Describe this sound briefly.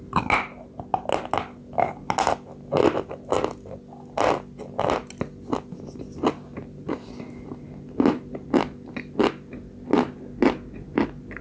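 Close-up crunching of lumps of powdery edible chalk being bitten and chewed.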